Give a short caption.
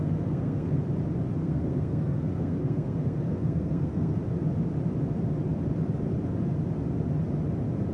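Steady cabin noise of a Boeing 787-9 in cruise, heard inside the cabin: a constant low rush of engine and airflow noise that never changes, with a couple of faint clicks.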